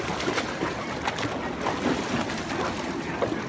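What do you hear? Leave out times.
Water splashing and sloshing around a dog swimming through shallow water, a continual wash dotted with many small sharp splashes.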